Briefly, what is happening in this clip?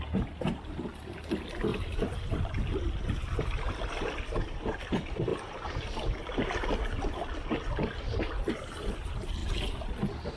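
River water lapping and slapping against the hull of a moving wooden boat, in many small irregular splashes and knocks. A steady low rumble runs underneath.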